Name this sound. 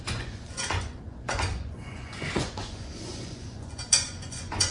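ratchet wrench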